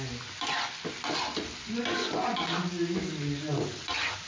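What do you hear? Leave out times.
Metal spatula scraping and knocking against a metal wok while stir-frying eggplant sambal, in repeated irregular strokes over the hiss of the frying oil.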